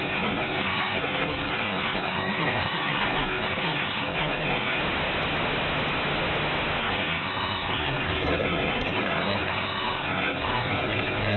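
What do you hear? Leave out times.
Blade 180 quadcopter's electric motors and propellers buzzing steadily, heard close up from the drone's own onboard camera.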